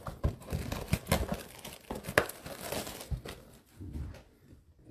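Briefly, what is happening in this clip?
Plastic wrap being torn off a trading-card box and crinkled, along with its cardboard being opened, in irregular bursts of tearing and crinkling.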